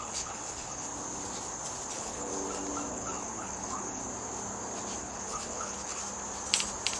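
Steady high-pitched buzz of insects, with faint short calls in the background and two sharp clicks near the end.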